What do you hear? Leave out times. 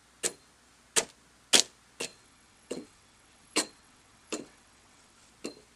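Axe chopping into a round timber, hewing a flat face along the log.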